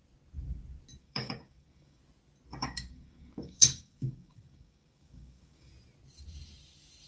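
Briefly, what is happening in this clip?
Kitchenware handling.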